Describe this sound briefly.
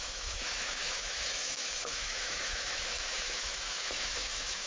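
Chopped onions frying in sunflower oil in a stainless steel pot over high heat.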